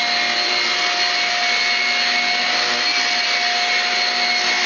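Shark Rocket corded stick vacuum cleaner running over carpet with its motorised brush head, a loud steady whine with several high held tones.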